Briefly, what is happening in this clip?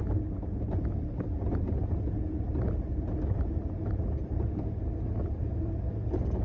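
Diesel engine of a concrete mixer truck running steadily with a loud, even low rumble, with a few brief clicks or rattles over it.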